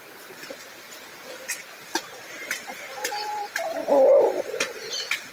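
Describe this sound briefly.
Hens clucking softly.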